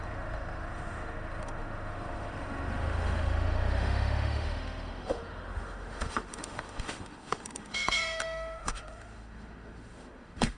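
Roadside traffic: a motor vehicle rumbles past, loudest about two and a half to four and a half seconds in, then fades. A short horn beep sounds about seven and a half seconds in, among scattered clicks and knocks.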